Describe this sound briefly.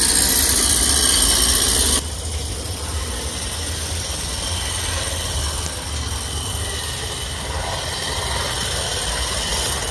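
Regner Lumber Jack live-steam garden railway locomotive running fast under manual control: a steady hiss of steam with a low rumble underneath.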